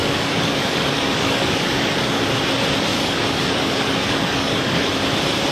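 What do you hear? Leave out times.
Wind rushing over the microphone of a camera mounted on a flying-wing RC plane in flight: a loud, steady hiss.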